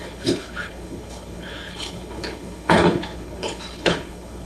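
Light clinks and knocks of glass and metal: crown bottle caps handled in a glass bowl of sanitizer while a beer bottle is filled through a bottling wand. About half a dozen clicks, with the sharpest knock about three seconds in.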